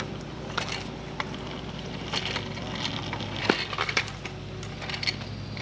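Cheap fold-up kick scooter rolling on asphalt, its small wheels giving a steady rumble, with scattered rattling clicks and clacks from the loose folding frame. One sharper clack comes a little past the middle.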